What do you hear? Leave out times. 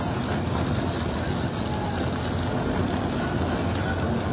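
Steady loud rumble of heavy machinery at the tunnel face, with the hiss of high-pressure water jets spraying the rock.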